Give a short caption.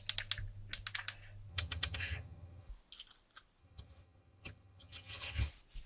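Small sharp clicks and taps as an ejector pin and the card tray of a Samsung Galaxy Tab S9 Ultra are worked with gloved fingers.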